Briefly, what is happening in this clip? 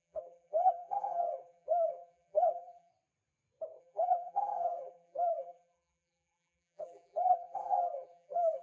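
Spotted dove (tekukur) cooing.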